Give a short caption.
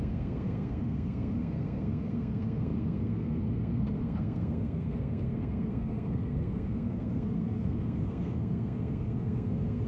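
Airbus A319 cabin noise during descent: a steady, loud, low rush of jet engines and airflow heard from a seat beside the wing, unchanging throughout.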